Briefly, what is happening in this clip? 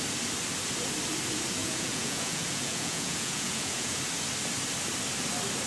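Sprinkler system spraying fine water mist, a steady even hiss.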